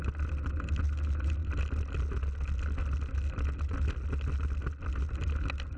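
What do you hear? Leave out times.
Wind buffeting the microphone of a mountain bike's action camera while riding, a loud, steady low rumble, with tyre noise underneath.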